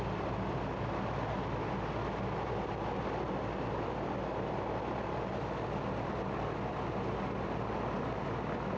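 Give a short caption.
Ilyushin Il-14's Shvetsov ASh-82T 14-cylinder radial piston engine, run with its cowlings off.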